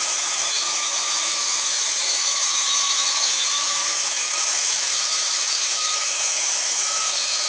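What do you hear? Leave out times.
Angle grinder grinding steel, a continuous high whine over a strong hiss, its pitch wavering slightly.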